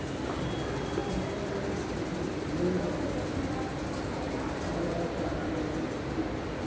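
Steady background noise with faint, indistinct voices of several people talking in a crowded room, no one speaking clearly.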